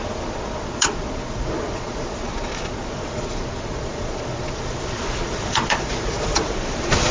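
Sharp clicks from the controls of an old Vaillant combi gas boiler as the pilot is tried, over a quiet room: one loud click about a second in, then a quick pair about five and a half seconds in and a fainter one after. The pilot does not light, because the gas supply is off.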